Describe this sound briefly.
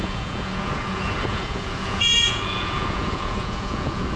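Steady rumble and road noise from a moving tuk-tuk.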